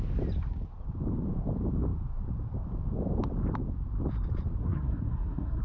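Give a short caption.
Wind buffeting the microphone in uneven gusts, with indistinct voices of people in the background.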